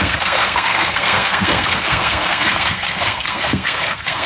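Water splashing and churning in a fish-fry tank: a hose jets water in while hands stir it, giving a steady mass of splashes and crackles.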